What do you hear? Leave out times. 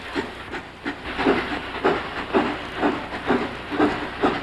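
Steam locomotive working under steam.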